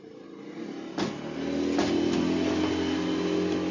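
A motor vehicle's engine hum, growing louder over the first second and a half and then holding steady, with a couple of light knocks.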